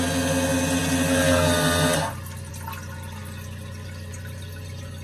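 Microphor LF-220 toilet running its flush cycle: the motor hums under rushing water, then cuts off abruptly a little over two seconds in. A quieter steady hiss of water follows.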